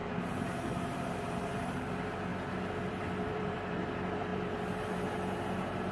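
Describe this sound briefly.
A wheel loader with a hydraulic manhole ring cutter on its front runs steadily, a machine hum holding several steady notes and a low pulsing one, as the cutter is lowered over the manhole.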